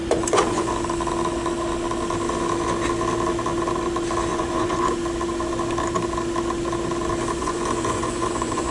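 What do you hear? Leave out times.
Pioneer PL-707 turntable motor and mechanism running with a steady hum and a fast rattle whose source has not been found.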